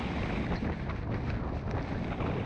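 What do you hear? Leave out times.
Strong wind buffeting a camera microphone in a steady low rumble, with small irregular knocks through it.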